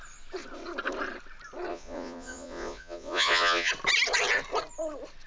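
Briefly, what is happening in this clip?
Puppies whining and growling in short, irregular bouts as they jostle over food at a feeding trough.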